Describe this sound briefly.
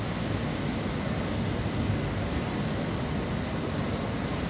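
Steady, unbroken rushing noise of a working cement plant's machinery, with a faint high whine running through it.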